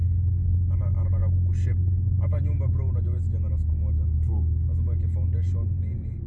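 Steady low engine and road drone inside the cabin of a moving BMW 3-series, with a brief dip near the end, under a man's talking.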